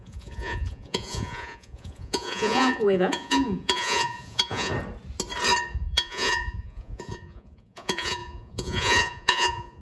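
A metal utensil stirring and scraping in a metal pot, in about ten irregular strokes, each leaving the pot's ringing tone.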